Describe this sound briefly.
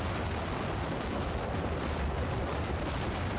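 Steady wind roar buffeting the microphone of a sport motorcycle cruising at highway speed, a deep rumble that covers any engine note.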